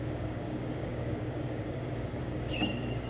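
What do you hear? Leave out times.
Metal lathe running as it turns Delrin plastic stock: a steady motor and gear hum while the cutting tool takes a pass along the bushing's diameter.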